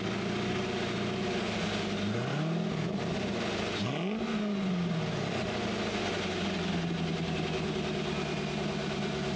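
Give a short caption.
2001 C5 Corvette's LS1 V8 running cold through an NXT Step exhaust.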